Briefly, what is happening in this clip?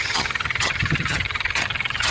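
Big-gun sprinkler on an Irtec hose-reel irrigator.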